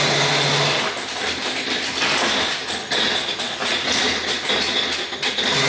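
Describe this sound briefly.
Ghost-train car rattling and clattering along its track, with a low motor hum that comes and goes in stretches.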